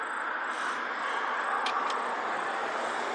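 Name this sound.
dripping fluid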